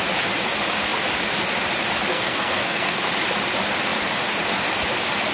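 Steady rushing of a small waterfall spilling over travertine ledges, with a modest flow of water.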